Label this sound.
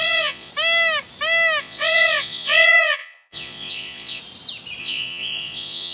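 cow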